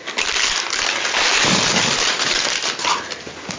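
Foil condom wrappers crinkling as they are handled, in irregular bursts that are densest in the middle.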